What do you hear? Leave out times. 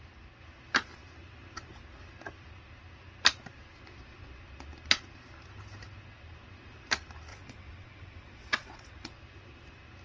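Cardboard trading cards snapping against one another as they are flipped off the stack one at a time.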